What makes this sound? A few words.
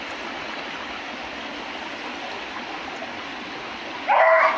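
dog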